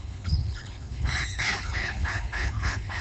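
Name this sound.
waterbird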